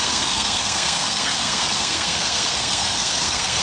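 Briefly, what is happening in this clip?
Steady roar of an outdoor gas burner running at full flame under a wok, with food frying in the wok giving a continuous loud sizzle as it is stirred.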